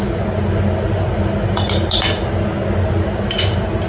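A metal spoon clinking lightly against a bowl a handful of times as curd is spooned over the chaat, with a cluster of clinks about two seconds in. A steady low hum runs underneath.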